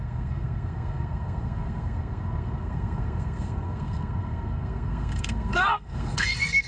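Steady low rumble of a car running, loud throughout. Near the end a voice rises, then a high, shrill held cry comes in.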